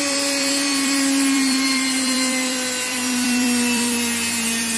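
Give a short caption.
Washing-machine brushed motor run through a 2000 W triac dimmer, speeding up as the knob is turned.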